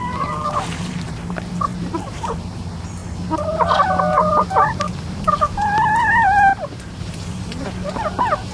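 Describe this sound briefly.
Several hens clucking and giving short, wavering calls in scattered bursts, over a low steady hum.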